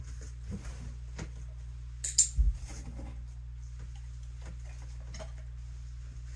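Light clinks and ticks of small hard objects, with one louder clatter and thud about two seconds in, over a steady low hum.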